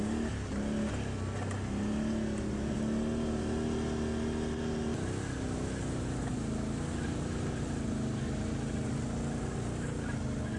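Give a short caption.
Can-Am Outlander ATV engine running under the rider, its pitch rising and falling with the throttle.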